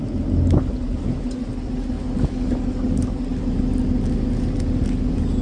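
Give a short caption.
Fishing boat's engine running with a steady low hum.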